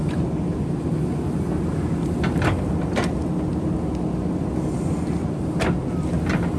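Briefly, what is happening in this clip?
JCB backhoe loader's diesel engine running steadily under load while its bucket digs into earth and rock, with sharp knocks and clanks scattered through as the bucket strikes stones.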